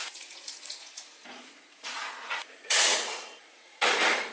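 Cooking sounds at a frying pan: dry grains poured from a bag hiss into the pan, then several short bursts of hissing and rattling noise, the loudest about three seconds in and another about four seconds in.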